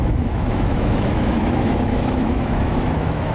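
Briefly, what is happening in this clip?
Steady low rumble of street traffic, with wind buffeting the microphone and a faint engine hum.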